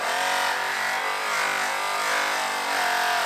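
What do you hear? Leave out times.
Angle grinder running a buffing wheel against an aluminium truck wheel, cutting the wheel centre with polishing compound.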